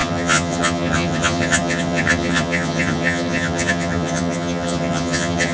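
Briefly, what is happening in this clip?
Toy Manchester Terrier chewing and crunching a raw meaty bone.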